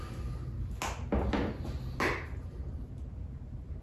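A few faint, brief crackles as a scrap of brittle denim char cloth is torn apart by hand.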